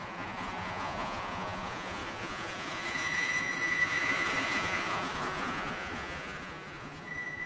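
Ducati 848 superbike moving at low speed, with road and traffic noise. A steady high squeal sounds for about two seconds from about three seconds in, and again briefly near the end.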